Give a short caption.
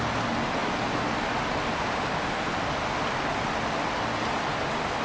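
Steady rushing noise of flowing creek water, with a faint low hum underneath.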